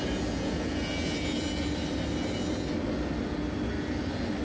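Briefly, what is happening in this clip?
Steady low drone of distant engine noise.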